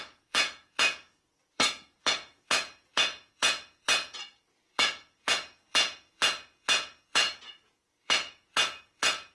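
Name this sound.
hammer and anvil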